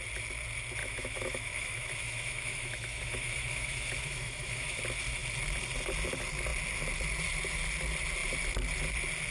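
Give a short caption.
Drift trike rolling and sliding fast down an asphalt road: the hard rear wheels scraping and rumbling on the tarmac, with wind buffeting the microphone and an occasional sharp knock from a bump.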